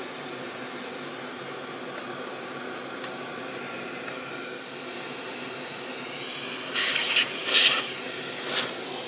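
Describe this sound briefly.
Handheld cordless vacuum cleaner running steadily with a brush nozzle, sucking dust and cobwebs out of an amplifier chassis.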